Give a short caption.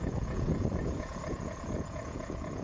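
Scania S580 tractor unit's 16-litre V8 diesel idling.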